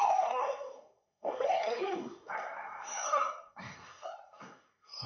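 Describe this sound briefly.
Young dog whining and yipping, a string of high cries that slide up and down in pitch with short gaps between them, as it jumps up at a person in excitement.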